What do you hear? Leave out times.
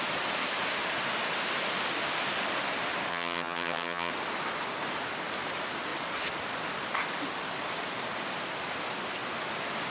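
Steady rush of a fast-flowing river over rapids.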